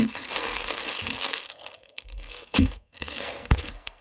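A torn Thrive drink-mix sachet crinkling as it is handled, a dense papery rustle for the first second and a half. Two sharp knocks follow in the second half, the first the loudest sound.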